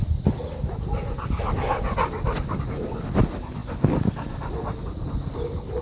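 A young black dog panting close to the microphone.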